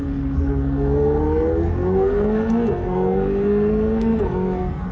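McLaren 720S twin-turbo V8 pulling hard under acceleration, heard from inside the cabin. The engine note climbs steadily and drops sharply twice, about three and four and a half seconds in, as the dual-clutch gearbox snaps through upshifts.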